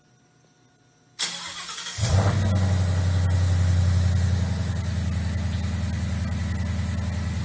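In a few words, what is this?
car engine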